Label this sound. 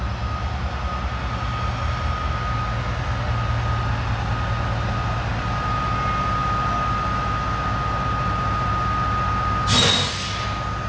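diesel train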